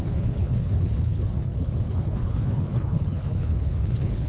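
Heavy rain beating on a car's windshield and roof, heard from inside the cabin, over a loud, steady low rumble.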